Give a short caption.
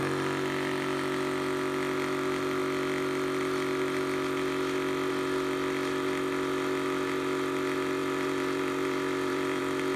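Blue Zhongyan 4500 psi electric PCP high-pressure compressor running steadily with a constant hum as it pumps an 18 cubic inch tank up past 3000 psi.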